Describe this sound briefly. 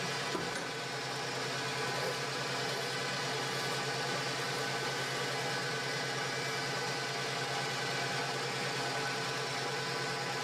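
Metal lathe running steadily with a steady multi-tone hum while a twist drill in the tailstock bores the first 3.75 mm hole into the spinning workpiece.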